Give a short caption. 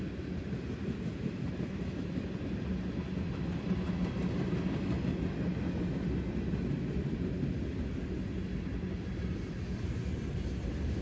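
Freight train cars rolling past at speed: a steady low rumble of steel wheels on the rails.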